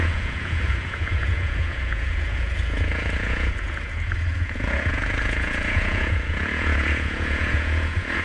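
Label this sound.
motorcycle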